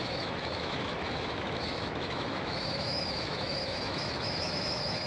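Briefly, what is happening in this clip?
Car driving steadily on a narrow country road: continuous engine, tyre and wind noise with no change in pace.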